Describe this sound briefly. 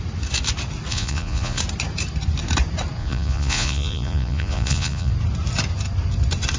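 Irregular clicks, taps and scrapes of a steel knife and cleaver working over a stone mortar as shallots are peeled and chopped shallots are scraped off the blade into the bowl.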